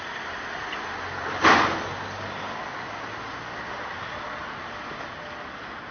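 Street traffic noise, a steady hiss, with one loud, short burst of hiss about one and a half seconds in that fades within half a second.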